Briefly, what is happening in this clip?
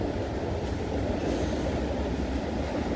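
BNSF train passing.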